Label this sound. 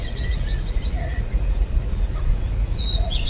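bird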